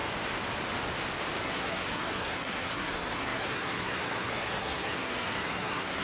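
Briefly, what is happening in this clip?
Steady, loud rush of wind over the microphone of a camera mounted on a tandem hang glider in flight, from the airflow past the wing.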